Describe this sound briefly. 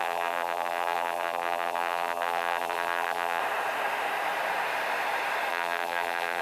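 Steady turbine whine with a constant rushing hiss from a Boeing 737-800 standing on the apron, two steady pitched tones held over the noise.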